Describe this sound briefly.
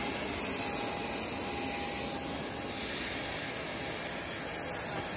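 Steady jet aircraft noise on an airport apron, an even drone with no breaks.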